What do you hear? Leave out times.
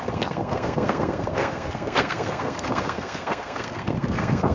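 Wind buffeting the microphone over water splashing and sloshing around a kayak as it is paddled.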